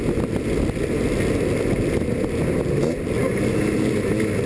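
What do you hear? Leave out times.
Mazda RX-7 FC race car's 13B rotary engine under hard acceleration, heard from inside the cockpit.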